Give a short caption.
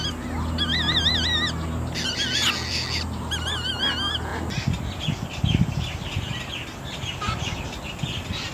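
Little egret chicks calling from the nest: repeated bursts of quick, wavering, nasal calls, over a steady low hum.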